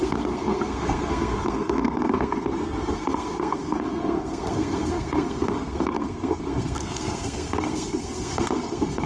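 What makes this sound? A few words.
fireworks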